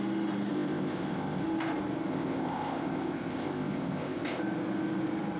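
RC-2000 2-ton roller-clutch terminal crimping press running with a steady motor hum, with two sharp clicks, about one and a half seconds in and about four seconds in.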